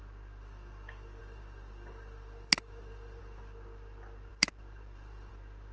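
Two sharp computer mouse clicks about two seconds apart, placing points with the pen tool in drawing software, over a steady low hum.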